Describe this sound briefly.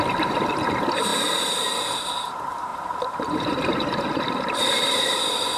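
Scuba diver breathing through a regulator underwater: a short hiss of each inhalation.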